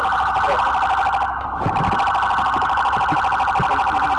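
Police patrol car siren sounding continuously in a fast, steady warble.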